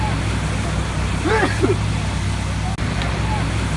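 Steady low rumble of wind buffeting the microphone outdoors, with a brief distant voice calling out about one and a half seconds in.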